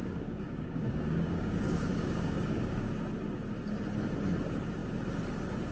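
Sherp amphibious ATV's diesel engine idling steadily, a low hum.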